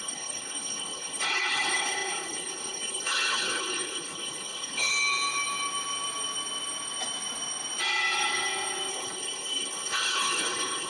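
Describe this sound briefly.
Altar bells ringing for the elevation of the chalice at the consecration of the Mass: a steady high ringing goes on throughout.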